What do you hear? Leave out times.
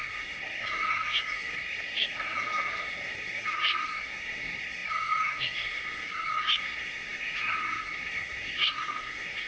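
An owl calling.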